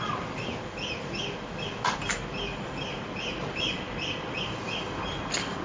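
A bird chirping faintly in a steady run of short calls, about two or three a second. Two sharp clicks come close together a little before the middle, and one more near the end.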